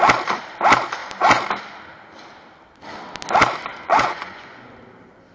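VFC Avalon Saber electric airsoft rifle firing single shots: three sharp cracks about half a second apart, then after a pause of over a second, a few more.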